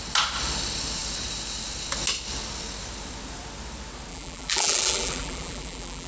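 Three sharp switch clicks about two seconds apart as the electric jug and the multi-outlet box's switches are turned off. The last click is followed by a brief rattle.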